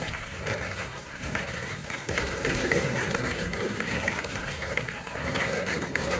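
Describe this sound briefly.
Crowd of spectators murmuring and chattering, over a steady hiss of rain.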